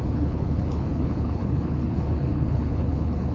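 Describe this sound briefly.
Steady cabin noise of a jet airliner in flight.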